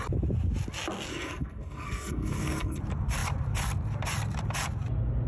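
Chef's knife cutting through a white onion, with two sharp knocks of the blade on the board. Then the onion is slid back and forth across a handheld mandoline slicer: a run of short scraping strokes, about two a second.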